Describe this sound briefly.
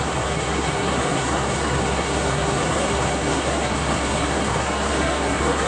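Kubota MX5200 tractor's diesel engine running steadily under load while the New Holland haybine it drives rattles through the hay.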